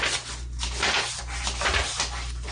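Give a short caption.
Paper pages of a handmade journal being turned by hand: several short rustles and flaps of the paper as the pages move.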